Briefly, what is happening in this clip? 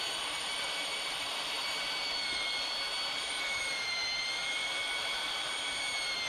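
Half-inch drill with a paddle mixer running steadily, churning thick drywall joint compound that is being thinned with water in a five-gallon pail.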